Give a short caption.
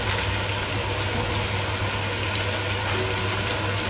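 Diced potatoes and spices sizzling steadily in hot oil in an aluminium pot, over a steady low hum.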